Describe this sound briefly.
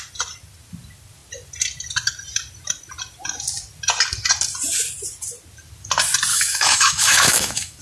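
A cat eating soft food from a small cup: faint wet lapping and chewing smacks, coming in bunches of quick clicks with short pauses between.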